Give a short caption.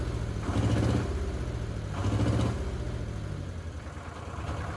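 Four-cylinder GT124 diesel engine of a 20 kVA emergency generator running after a cold start, uneven because one cylinder is not yet firing regularly and only catches now and then.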